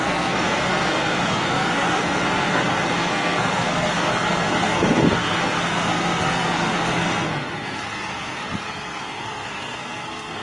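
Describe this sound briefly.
Utility boom truck's engine running at raised speed.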